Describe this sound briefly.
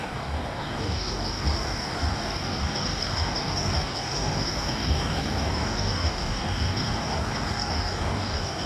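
Wetland ambience: insects trilling steadily at a high pitch.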